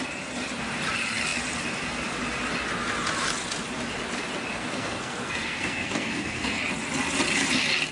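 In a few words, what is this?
slot car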